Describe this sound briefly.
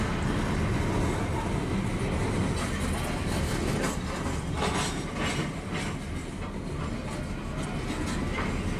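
Covered hopper cars of a freight grain train rolling steadily past: a loud, continuous rumble of steel wheels on rail with clickety-clack over the joints.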